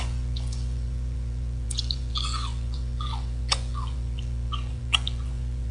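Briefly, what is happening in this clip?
Close mouth sounds of a person chewing a grain chocolate bar and sipping hot coffee: scattered soft chewing noises and several sharp clicks, over a steady low hum.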